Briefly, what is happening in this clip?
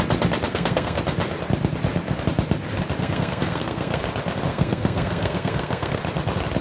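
Many machine guns firing at once along a range firing line: continuous, overlapping automatic fire with no pause.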